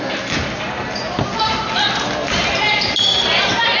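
A basketball bouncing on a hardwood gym floor as it is dribbled, a few bounces about a second apart, echoing in the gym.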